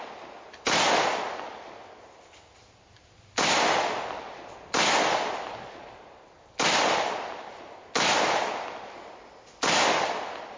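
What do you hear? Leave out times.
Rock River Arms LAR-47, an AR-15-style rifle chambered in 7.62x39, fired semi-automatically.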